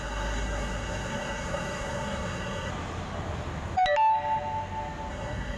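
Steady hum of a large indoor hall, broken about three and a half seconds in by a single sudden, loud ding that rings out for about a second and a half.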